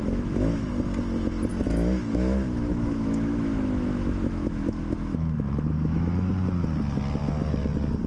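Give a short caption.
Single-cylinder two-stroke engine of a GasGas TXT 250 trials bike under way, its pitch rising and falling with the throttle.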